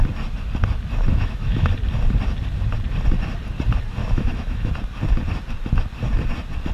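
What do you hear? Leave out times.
Wind buffeting an action camera's microphone on an exposed coast: a low, irregular rumble that rises and falls with the gusts.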